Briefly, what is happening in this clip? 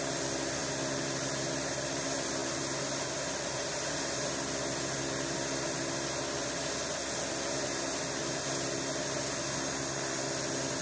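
Pilatus PC-12 NG's Pratt & Whitney Canada PT6A-67P turboprop idling on the ground with its propeller turning: a steady high whine over a steady drone, holding the same pitch throughout.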